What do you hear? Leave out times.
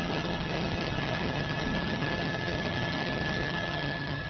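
Helicopter cabin noise from inside a flying tour helicopter: a steady high whine over a deep, even rotor and engine rumble.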